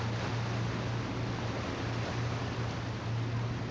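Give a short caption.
A constant wash of wind and sea noise at the shoreline, with a steady low hum under it that does not change.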